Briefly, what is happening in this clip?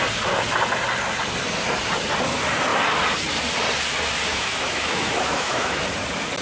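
Hot-water pressure washer lance spraying a semi truck's cab panels, fuel tank and wheel area: a steady hissing rush of high-pressure water spattering off the metal.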